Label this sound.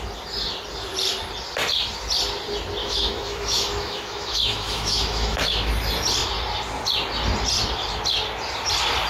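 bird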